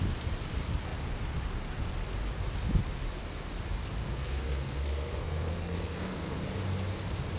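Wind buffeting the microphone and a low road rumble while riding a bicycle along a city street, with a single bump about three seconds in. From about halfway through, a steady low engine hum from a nearby vehicle joins in.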